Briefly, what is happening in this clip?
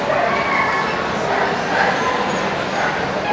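Dogs barking and yipping in short calls over a background of crowd chatter.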